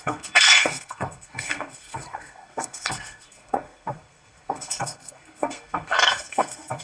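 Caged Alexandrine parakeets giving short, harsh squawks and chatter in scattered bursts, the loudest and sharpest about half a second in.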